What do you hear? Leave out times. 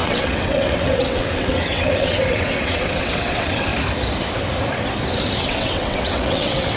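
Outdoor garden ambience: scattered bird chirps and calls over a faint, wavering low hum.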